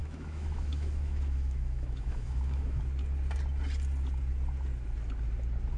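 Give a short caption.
Jeep Gladiator Rubicon driving slowly over a rough dirt trail: a steady low engine and drivetrain rumble that swells at times.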